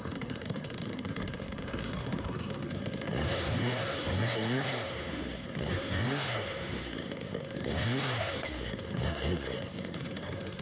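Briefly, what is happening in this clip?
Stihl MS170 two-stroke chainsaw running on the bench after its damaged piston and cylinder were replaced. It idles steadily between sharp blips of the throttle, which come in clusters of two to four and sweep quickly up and back down.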